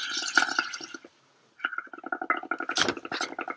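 Air blown through a drinking straw into a bowl of watery paint mixed with washing-up liquid, bubbling faintly. The bubbling breaks off briefly after about a second and a half, then starts again as a fast run of small pops.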